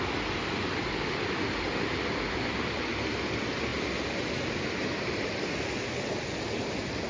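River running high after rain, pouring over rock ledges and small cascades: a steady, loud rush of water.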